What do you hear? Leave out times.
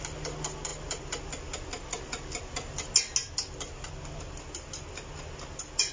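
Wire balloon whisk stirring chocolate pancake batter in a stainless steel pot.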